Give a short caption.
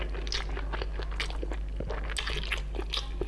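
Close-miked chewing and biting of a steamed bun filled with chives, egg, glass noodles and wood ear mushroom: irregular short mouth clicks and small crunches, with a steady low hum underneath.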